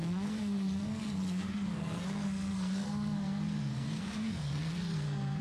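Autocross car's engine running hard on a dirt track, its revs rising and falling over and over as the car slides and spins its wheels.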